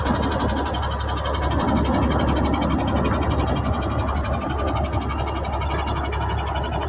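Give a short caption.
Indistinct talking in the background, with no words clear, over a steady hiss.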